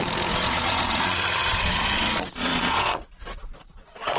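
A power tool working lumber: one run of about two and a half seconds, a short second burst soon after, then a pause before it starts again near the end.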